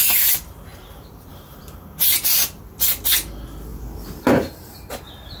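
Aerosol spray can hissing in five short bursts as a small carburetor part is sprayed clean, followed by a single sharp knock about two-thirds of the way through.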